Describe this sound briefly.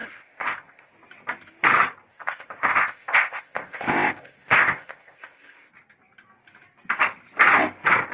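Handloom in use during weaving.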